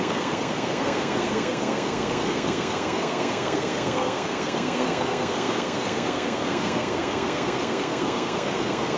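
Shallow mountain river rushing over boulders and small rapids: a steady, even churn of whitewater.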